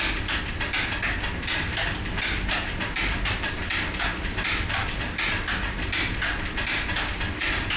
enscherange, rackesmillen, belt drive
Inside the historical mill, in a room at the ground floor directly behind the mills running water wheel. The sound of the bell drive running with a constructed imbalance here that operates the mechanics in the first floor.
Endcherange, Rackesmillen, Riemenantrieb
Innerhalb der Mühle in einem Raum im Erdgeschoss direkt hinter dem laufenden Wasserrad. Die Känge des Riemenantriebs der hier mit einer Unwucht konstruiert die Maschinerie im 1. Stock antreibt.
La roue du moulin. Le bruit de l’eau qui s’accumule dans les espaces de la roue à aubes et qui commence à actionner la roue.
Kiischpelt, Luxembourg, 23 September 2011, 19:09